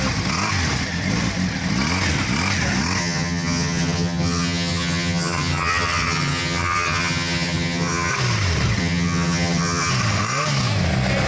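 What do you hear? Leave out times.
Motorcycle engines.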